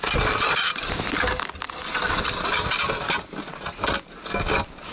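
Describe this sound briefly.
Hand ice auger cutting through thin first ice.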